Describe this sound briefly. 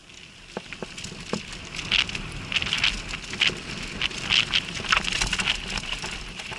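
Downhill mountain bike running fast over a dirt and gravel trail, heard from a helmet camera: tyres crunching and spraying grit, with many short knocks and rattles from the bike over the rough ground and rushing noise.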